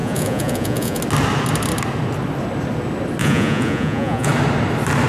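People talking in a sports hall, with a few sharp knocks of a basketball bouncing on the hardwood court, mostly in the second half.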